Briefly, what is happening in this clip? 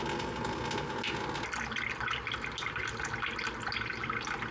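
Thin stream of water running from a kitchen faucet and splashing into a plastic container in a stainless-steel sink, with many small irregular clicks and splashes as a cat laps from the stream.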